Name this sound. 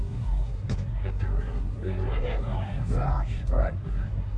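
boat engine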